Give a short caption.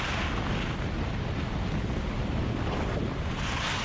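Wind buffeting the camera's microphone at skiing speed, with the hiss of skis sliding and carving on packed snow swelling and fading from turn to turn.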